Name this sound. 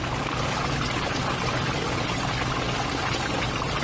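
ambient noise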